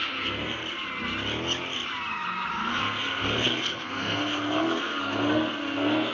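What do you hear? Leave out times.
Dodge Challenger doing donuts: the tyres squeal without a break while the engine's revs rise and fall over and over.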